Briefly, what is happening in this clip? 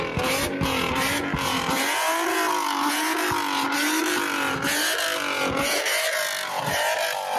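Loud V6 Ford Mustang revved hard, its exhaust crackling and banging with rapid backfire pops as it shoots flames from both tailpipes.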